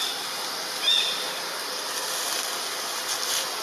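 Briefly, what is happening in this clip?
Forest ambience with a steady hiss, broken by short high chirps of birds.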